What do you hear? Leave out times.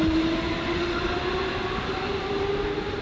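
Hamburg S-Bahn class 472/473 electric multiple unit pulling away and accelerating. Its traction motors give a steadily rising whine over the rumble of the wheels on the rails.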